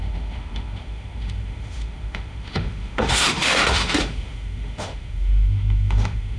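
Hand and dip pen moving over rough cold press watercolor paper: faint light scratches and ticks, with a louder rasping rub lasting about a second near the middle.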